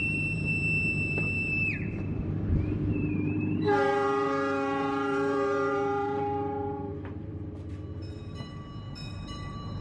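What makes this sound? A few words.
train horn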